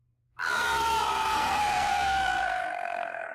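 A person screaming one long, drawn-out "ahhh" that starts about half a second in, lasts about three seconds and falls slowly in pitch before cutting off.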